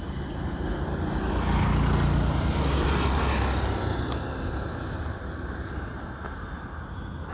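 Rumble of a passing vehicle, swelling about two seconds in and then slowly fading.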